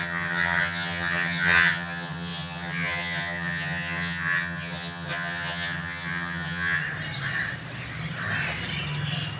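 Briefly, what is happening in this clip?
Birds calling outdoors.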